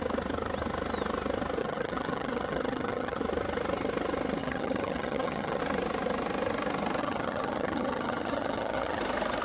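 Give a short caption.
Medical helicopter's rotor and turbine engine running loudly and steadily as it descends to land.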